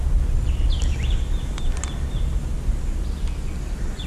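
Small birds chirping in short, quick calls over a low steady rumble, with two sharp clicks about two seconds in.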